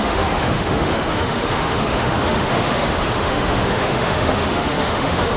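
Storm wind and heavy seas breaking over a ship's bow and spraying the bridge windows: a loud, steady rush of wind and water.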